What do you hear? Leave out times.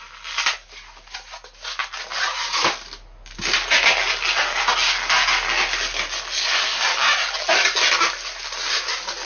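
Long latex modelling balloon squeaking and creaking as it is twisted and folded into bubbles by hand: a dense run of rubbery squeaks, broken by two brief pauses.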